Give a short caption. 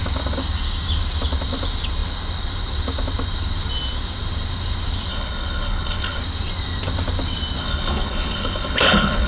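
Kukri chopping into a boot on a wooden log block.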